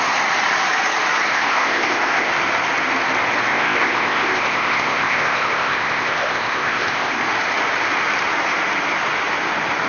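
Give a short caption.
O gauge model trains running on the layout's track: a steady rolling rumble and hiss of metal wheels on the rails and the locomotive motors.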